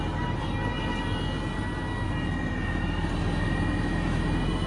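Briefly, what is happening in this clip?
Tractor engine running.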